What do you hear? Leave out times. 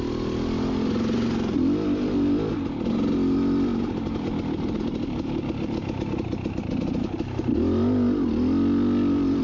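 KTM 300 XC two-stroke dirt bike engine being ridden, revving up and down over and over.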